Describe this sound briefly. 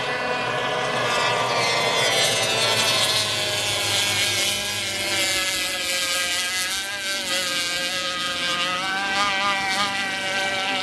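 Racing outboard motors on small hydroplanes running flat out, a steady high engine note.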